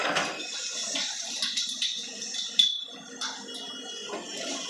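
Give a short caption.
A Tata Hitachi excavator demolishes a concrete wall.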